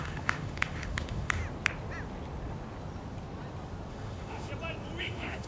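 A person clapping their hands in a steady rhythm, about three claps a second, which stops about one and a half seconds in. Near the end come several short, high, chirping calls.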